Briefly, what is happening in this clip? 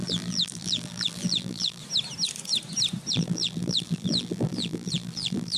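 Domestic chicks peeping.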